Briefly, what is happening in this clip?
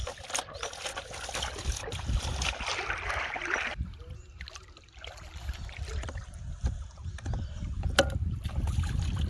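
Shallow pond water splashing and sloshing, with irregular knocks and clicks, over a steady low rumble.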